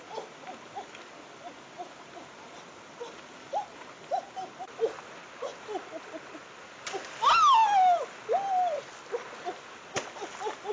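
Animal calls: many short, pitched chirps repeating throughout, with one louder call falling in pitch about seven and a half seconds in, followed by a shorter rising-and-falling call.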